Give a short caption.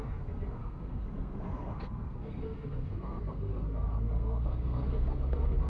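Car engine and road noise heard from inside the cabin while driving, a low steady hum that changes pitch a few times.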